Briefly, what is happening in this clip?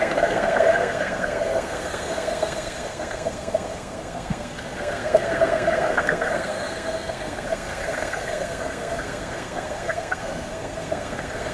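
Scuba diver breathing underwater.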